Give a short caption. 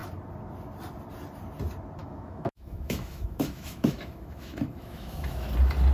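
Laundry being handled and hung on a balcony drying hanger: scattered sharp clicks and rustles over a steady low background hum.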